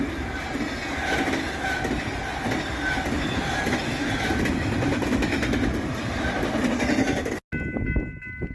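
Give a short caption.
Double-stack intermodal freight train rolling past at close range, a steady heavy rumble of wheels on the rails.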